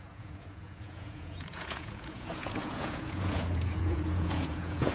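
Plastic shredder running: a steady motor hum with scattered knocks and rattles, growing louder for a second or two past the middle.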